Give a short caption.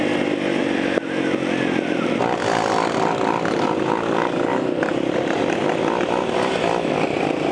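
Motorcycle engine running on the move, its revs rising and falling steadily, with other engines of the group (four-wheelers and another dirt bike) mixed in. Wind rush over the microphone underlies it.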